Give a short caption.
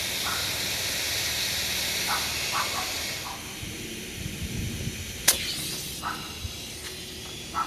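Compressed air hissing through an air hose chuck into a tire valve stem as the tire is inflated.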